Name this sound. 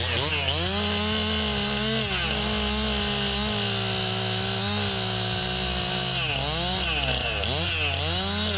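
chainsaw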